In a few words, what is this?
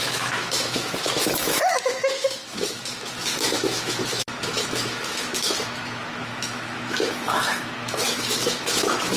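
dog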